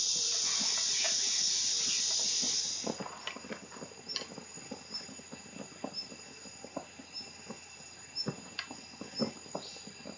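A loud steady high hiss that cuts off abruptly about two and a half seconds in. After it come soft scattered clicks and taps of a metal ladle against a glass bowl and a frying pan as beaten egg is ladled into the pan, with faint high chirps about once a second.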